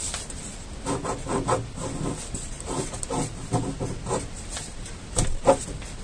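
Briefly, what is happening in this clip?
Pen scratching on paper as lines are drawn and hatched, in short bursts of quick strokes with pauses between them.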